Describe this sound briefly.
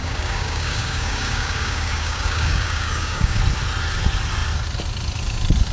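Distant diesel locomotive running with a steady low rumble under outdoor background noise.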